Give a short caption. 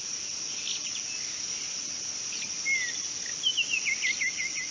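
Steady, high-pitched drone of insects in the bush, with a bird calling over it.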